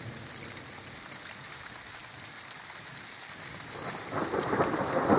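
Steady rain falling, then about four seconds in the rumble of thunder from a close lightning strike builds up and grows loud.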